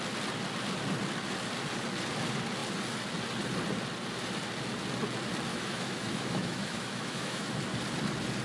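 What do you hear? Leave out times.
Heavy rain beating on a moving car's windshield and roof, heard from inside the cabin, with the hiss of tyres on the wet road and a low steady hum of the car underneath.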